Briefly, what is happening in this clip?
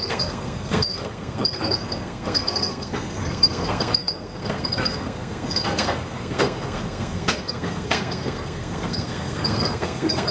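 Ride noise of a moving passenger train car: a steady rumble with frequent clicks and knocks from the wheels on the rails, and short high-pitched squeaks repeating throughout.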